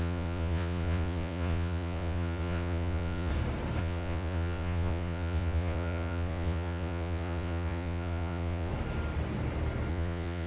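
Steady low rumble of lumber-mill machinery and conveyor running, with a faint high squeak that keeps coming and going and a few clicks near the start.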